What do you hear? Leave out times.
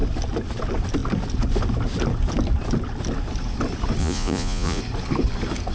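Fishing boat on the water: a low steady rumble with scattered light taps and knocks.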